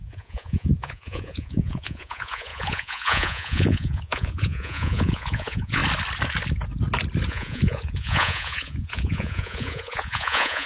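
Muddy water being bailed with a plastic bucket: scooping, sloshing and splashing as the bucket is tipped out onto wet mud, several times over.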